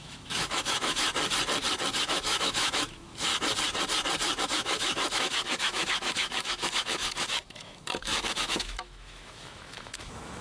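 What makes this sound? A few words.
saw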